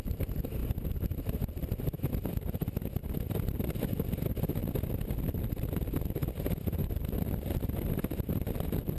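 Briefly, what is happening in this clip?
Wind rushing over a GoPro microphone mounted outside a moving car, a steady loud low rumble.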